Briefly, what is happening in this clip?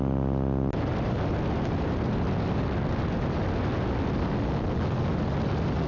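Radial engine of a biplane in flight, running at a steady cruise setting under heavy wind rush on the microphone.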